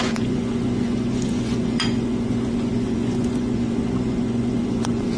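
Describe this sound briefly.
Metal fork stirring melted marshmallow and powdered sugar in a glass bowl, clinking against the glass a few times.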